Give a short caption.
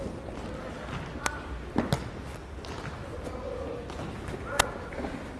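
Soccer balls being kicked and bouncing on a hardwood gymnasium floor: scattered sharp thumps.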